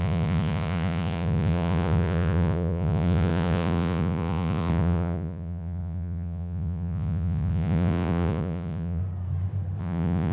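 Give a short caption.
Demolition derby trucks' engines running hard and revving.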